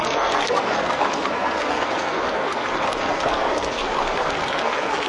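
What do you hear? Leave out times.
Water of a stream running steadily, an even rushing sound without breaks.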